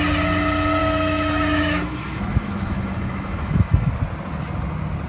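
Flatbed tow truck running close by, a loud steady drone with a whine in it. About one and a half seconds in it cuts off abruptly to the quieter sound of the tow truck driving away.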